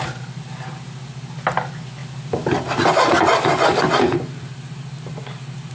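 Wooden spatula scraping and turning meatballs in a nonstick frying pan: a couple of light knocks, then a louder rasping scrape lasting about two seconds, over a steady low hum.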